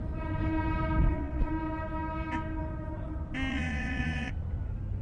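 A horn sounding one long steady blast of about three seconds, followed straight away by a shorter blast at a lower pitch.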